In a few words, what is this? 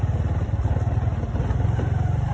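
motorcycle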